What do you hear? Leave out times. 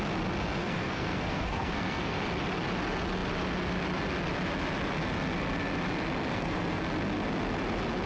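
Heavy diesel mining machinery running steadily, a continuous loud engine drone with no pauses or impacts.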